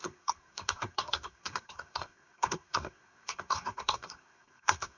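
Computer keyboard typing: quick runs of keystrokes in several short bursts with brief pauses between them.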